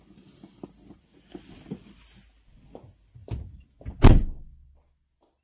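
Rustling and small knocks of someone settling into a car, then a car door shutting with one loud thud about four seconds in.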